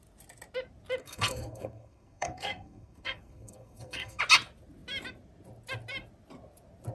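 Zebra finches giving short calls, about a dozen spread irregularly through the stretch, the loudest one about halfway through.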